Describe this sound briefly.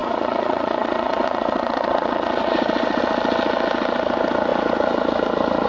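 Bell 429 GlobalRanger twin-turbine helicopter on approach, its rotor beat and turbine sound growing steadily louder as it closes in.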